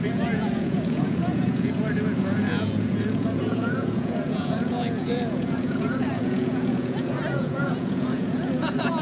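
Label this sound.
car engine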